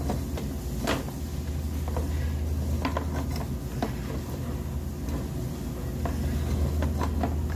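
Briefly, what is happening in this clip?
Sewer inspection camera's push cable being pulled back out of a drain line: irregular clicks and knocks over a steady low hum.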